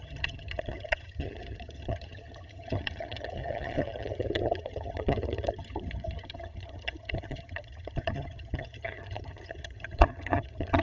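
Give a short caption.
Underwater sound picked up by a diver's camera in its waterproof housing: water moving and gurgling over a low rumble.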